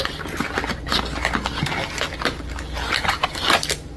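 A box of cleansing eyelid wipes being opened and the wipe packs inside handled: scattered crinkling and small clicks and taps of packaging.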